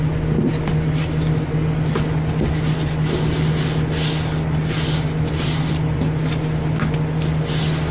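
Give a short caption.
Tissue or paper towel rubbing and wiping over a freshly glued paper pocket, soft repeated swishing strokes, with a few light taps and a steady low hum underneath.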